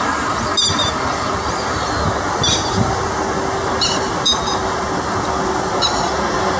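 Grey-headed lapwing giving short, sharp, high calls, about six of them spaced a second or two apart, over a faint steady background hiss.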